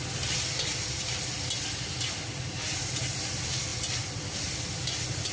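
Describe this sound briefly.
Peeled shrimp sizzling in hot oil in a pan, stirred and turned with a slotted metal spatula that scrapes and taps against the pan in frequent, irregular clicks over a steady hiss.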